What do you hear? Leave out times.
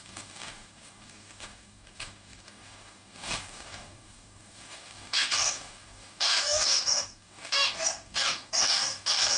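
Christmas wrapping paper rustling and tearing as a present is unwrapped.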